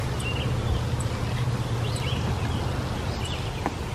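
Outdoor farmyard ambience: scattered faint bird chirps over a low steady hum.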